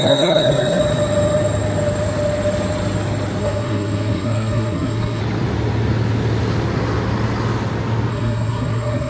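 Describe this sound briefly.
Steady city road traffic noise with a low rumble, heard from an elevated walkway above the road.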